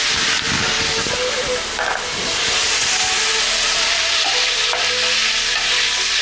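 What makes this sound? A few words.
frying food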